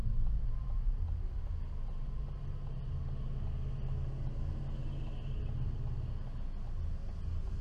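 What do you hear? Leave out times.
Car's engine and road noise heard from inside the cabin through a dashcam microphone.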